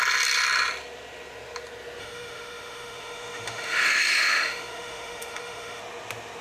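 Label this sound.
loudspeaker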